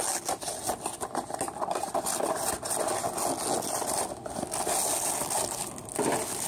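Packaging handled by hand as a small diecast-car blind box is opened: plastic and cardboard crinkling and crackling, with many small clicks and rustles.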